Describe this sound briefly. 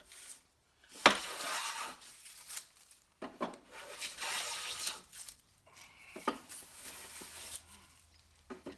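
Large Chinese wooden hand plane shaving a construction-grade 2x4 in about ten long strokes, each a hiss of the blade cutting, most starting with a short knock.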